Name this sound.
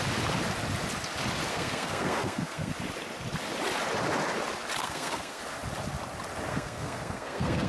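sea waves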